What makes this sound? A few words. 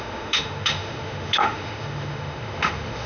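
rolling pin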